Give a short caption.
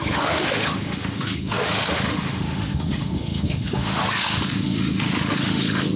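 A steady low motor hum.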